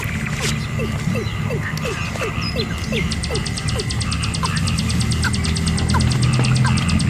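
Frogs calling from the water's edge: short chirps repeated about twice a second over a steady high hum. A fast, high ticking trill joins about two and a half seconds in.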